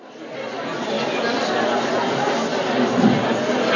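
Audience chatter: many people talking at once in a large hall, fading up from silence over the first second.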